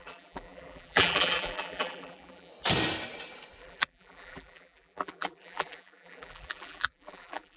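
Metal field gate clanking and knocking as it is opened and shut, with two loud rushing noises about a second and a half and two and a half seconds in. Then a scatter of sharp clicks and rattles as the mountain bike sets off over rough grass.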